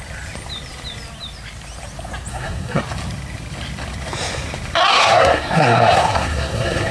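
African elephant trumpeting: one loud, harsh blast a little past halfway, followed at once by a shorter, lower call that drops in pitch. It is a threat call at the African wild dogs pressing the elephant herd and its calf.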